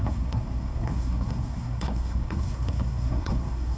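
Chalk writing on a blackboard: faint, irregular taps and scratches of the chalk stick as a heading is written out.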